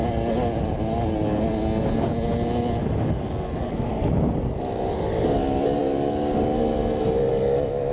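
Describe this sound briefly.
Kawasaki KX100's two-stroke engine running under way, its pitch repeatedly climbing and dropping back as the throttle is opened and eased off.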